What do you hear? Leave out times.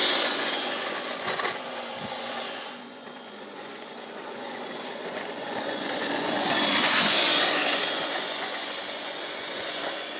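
Homemade electric scooter driven by a cordless drill, its chuck wrapped in bicycle inner tube pressing on the wheel. The drill motor whines steadily while the small wheels rattle and hiss on asphalt.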